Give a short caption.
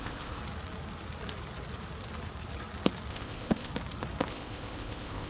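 Light rain: scattered sharp drips, falling irregularly from wet bare branches, over a steady soft hiss and a low rumble.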